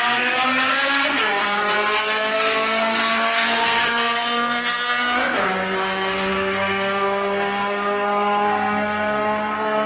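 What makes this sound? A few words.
race car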